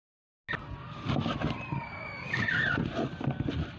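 Kitchen knife chopping banana on a wooden chopping block: a series of sharp, irregular knocks starting abruptly just under a second in. A short, falling squeal is heard about two seconds in.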